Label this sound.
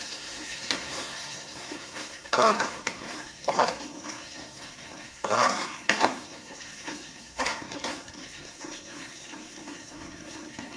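frying masala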